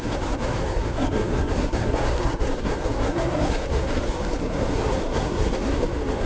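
Chinese 150cc GY6 scooter engine running steadily at cruising speed, with heavy road and wind rush. The engine's pitch shifts slightly under two and a half seconds in.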